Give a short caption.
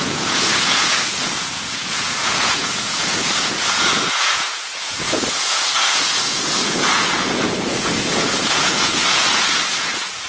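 Rushing noise of skiing downhill with the camera.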